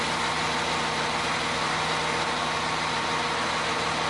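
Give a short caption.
Irish Rail 22000 Class diesel railcar standing at the platform with its underfloor diesel engines idling: a steady hum with a constant low drone.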